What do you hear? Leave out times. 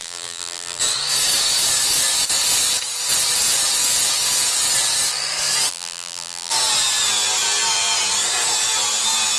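Angle grinder with a flap disc grinding down a steel weld bead on a chrome bumper, smoothing the weld. It runs continuously and loud, its motor pitch dipping and rising again many times as the disc bites into the metal and eases off, with a few very brief breaks.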